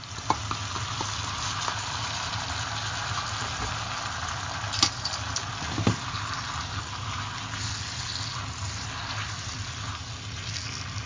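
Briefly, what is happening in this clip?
Pork slices, sliced onion and ginger sizzling steadily in a frying pan as they are stirred and turned with tongs.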